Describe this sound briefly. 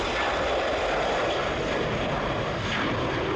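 Airbus A330-200 twin-jet on its takeoff roll and liftoff at takeoff thrust.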